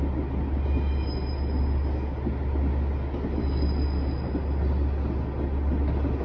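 Tabby cat purring steadily while being stroked, a continuous low rumble. Faint high-pitched tones come through twice, about a second in and again near four seconds.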